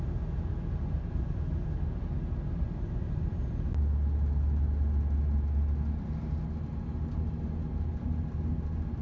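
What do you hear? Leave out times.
Inside a Class 170 Turbostar diesel multiple unit: the steady low rumble of the underfloor diesel engine running.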